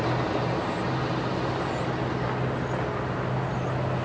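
Road traffic at a railway level crossing: a steady low engine hum with a car driving over the tracks near the end.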